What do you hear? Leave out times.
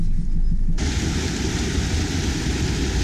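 Van engine and road noise heard from inside the cabin, a loud low rumble.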